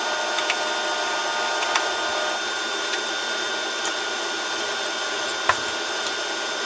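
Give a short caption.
A steady whirring drone, like a machine running.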